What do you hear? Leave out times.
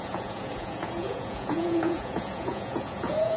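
Chopped onion and garlic sizzling in a stainless steel pan, stirred with a wooden spoon that scrapes and taps against the pan at irregular intervals.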